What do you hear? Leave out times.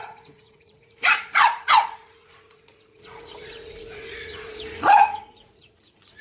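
Corgi puppies barking.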